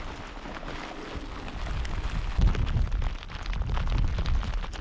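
Hail and rain pattering as a dense run of small ticks, with strong wind buffeting the microphone in low gusts from about halfway through.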